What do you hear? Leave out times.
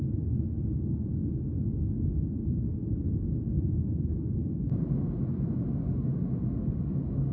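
Steady low rumble of a Boeing 737 airliner in cruise, engine and airflow noise heard inside the passenger cabin.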